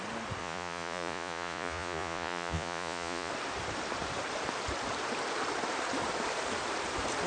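Creek water flowing, a steady rushing hiss with no pauses, growing slightly louder. Faint voices drift in briefly about half a second in and again near the end.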